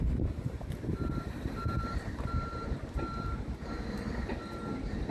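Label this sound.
reversing alarm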